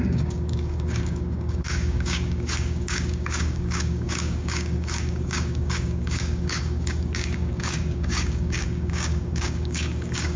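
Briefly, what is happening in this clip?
Hand-twisted pepper grinder grinding black peppercorns.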